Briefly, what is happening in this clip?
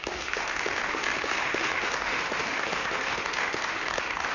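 Audience applauding. It starts suddenly, holds steady.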